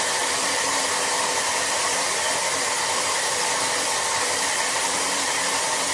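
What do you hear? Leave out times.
Ferrari 458 Spider's V8 idling steadily, heard as an even rushing noise with a faint hum and no revving.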